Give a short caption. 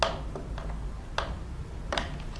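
Scattered light clicks and taps, about a dozen at irregular spacing, from hands working a screwdriver at the charge controller's terminal screws and handling the solar kit's chassis.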